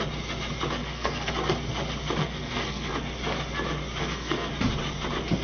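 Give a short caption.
Cats meowing.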